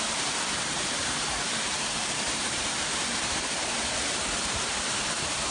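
Waterfall pouring into a rock pool: a steady, even rushing hiss of falling water. A brief short tone sounds right at the start.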